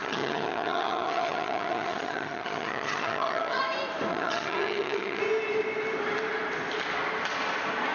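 Ice hockey play at the boards: several sharp thuds and knocks of the puck, sticks and players hitting the boards and glass, with spectators' voices and long held shouts in the rink.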